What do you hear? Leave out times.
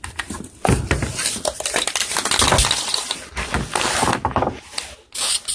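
Rubbing and scratching of an abrasive scrubbing pad on a small part, roughing it up so the paint sticks.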